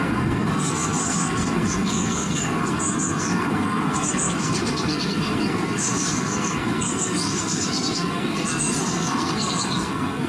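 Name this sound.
birds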